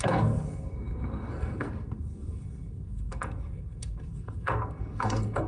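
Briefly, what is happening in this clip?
Colchester lathe headstock gear train being turned slowly by hand at the chuck: a scatter of clunks and knocks.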